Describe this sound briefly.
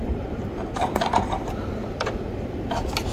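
Irregular light clicks and taps of a 1:18 diecast model car being handled and turned over a display base.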